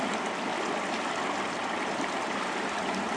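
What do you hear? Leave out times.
Shallow river riffle rushing steadily over stones.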